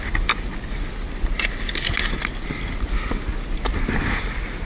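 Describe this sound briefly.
Ice axe and crampons knocking and scraping on snowy granite during a climb: about a dozen sharp, irregular clicks over a low rustle.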